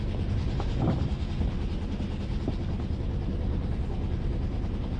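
Sailboat's inboard diesel engine idling with a steady low rumble, with a sharp knock about a second in.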